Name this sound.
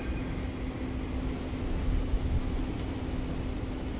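train horn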